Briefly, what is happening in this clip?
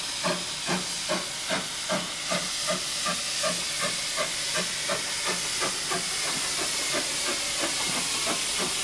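Stroudley LB&SCR 'Terrier' 0-6-0 tank locomotive Fenchurch, in A1 Class form.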